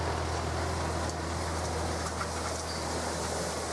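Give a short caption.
John Deere 6430 tractor's diesel engine running steadily while pulling a Pöttinger rotary hay rake, growing gradually louder as the tractor approaches.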